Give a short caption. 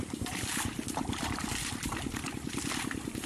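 A small motor running steadily with a fast, even pulse, under water churning and splashing at the surface of a muddy pond.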